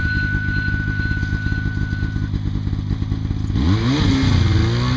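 A motor vehicle engine running at a low, steady rumble, then revving up and back down about four seconds in before settling into a steady run.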